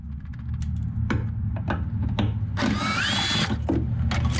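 Cordless power tool on a socket extension spinning out small bolts: a short whir about three seconds in that rises in pitch and then holds, with scattered clicks of metal parts.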